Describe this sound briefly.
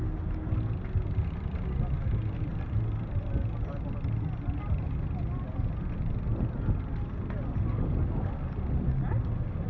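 Ride-along sound of a bicycle rolling in a dense crowd of cyclists: steady wind and rolling noise on the bike-mounted microphone, with indistinct voices of nearby riders.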